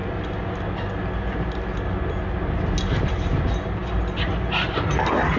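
A dog whimpering, beginning about three seconds in over a low steady hum, and ending in a loud yip near the end.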